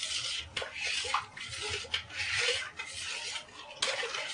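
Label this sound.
spoon stirring pot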